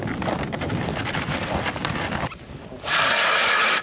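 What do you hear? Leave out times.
Footsteps crunching on snow and a loaded sled dragging over it, with wind buffeting the microphone.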